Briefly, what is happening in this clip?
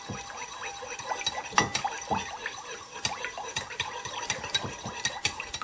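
A spoon stirring thin liquid in a ceramic bowl, with a steady run of light clinks against the bowl.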